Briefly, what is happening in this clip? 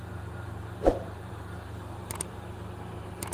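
Heavy diesel engines of a crawler bulldozer and an excavator running steadily.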